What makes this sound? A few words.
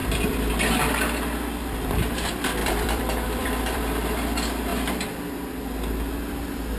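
footsteps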